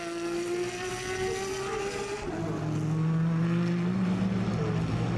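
Race cars passing at speed: a high engine note falling slightly in pitch as one car goes by, then a deeper engine note from a second car taking over about halfway through and rising slightly.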